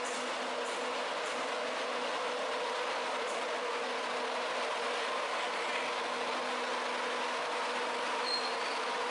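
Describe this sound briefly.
Electric intercity passenger trains running along the station platforms: a steady, loud rolling noise of wheels on rail with a steady hum beneath it.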